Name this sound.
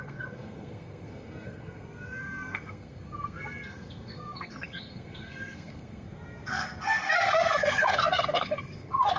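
fowl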